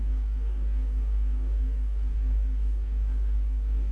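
Steady low electrical mains hum on the recording, with a few faint clicks.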